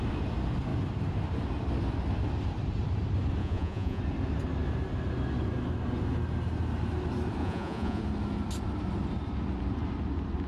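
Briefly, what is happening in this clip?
Double-stack intermodal container train rolling past close by: a steady rumble of steel wheels on rail with a rapid clickety-clack of wheels over rail joints and couplers.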